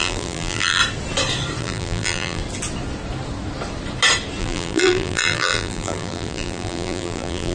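Metal spoons clinking and scraping against ceramic plates while eating: scattered sharp clinks, with a close run of the loudest ones about halfway through.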